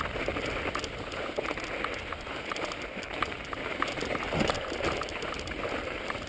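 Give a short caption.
Mountain bike riding over snow-covered, rocky singletrack: a steady crunching hiss of tyres on snow, with frequent small clicks and rattling knocks from the bike over bumps.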